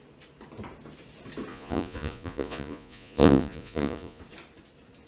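A young goat's small hooves and a dog's paws clattering and tapping on a hardwood floor as the two scamper about. The loudest sound is a short burst about three seconds in.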